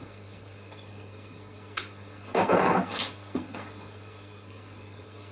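Metal hand tools clinking: one sharp click about one and a half seconds in, then a short clatter of knocks just after.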